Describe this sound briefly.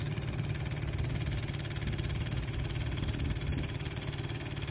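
Small vintage tractor's engine running steadily while pulling a two-furrow plough, growing gradually louder as it comes closer.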